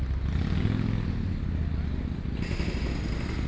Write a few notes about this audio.
road construction, Standing on the roadside